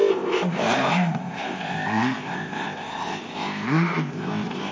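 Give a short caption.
Engine and propeller of a large-scale Pilot-RC Laser 103" aerobatic model airplane, throttled up and down over and over during 3D aerobatics.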